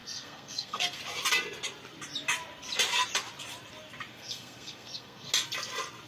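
Steel pots and bowls being washed by hand, clanking and knocking against each other and the concrete, several sharp metallic knocks with short ringing tails.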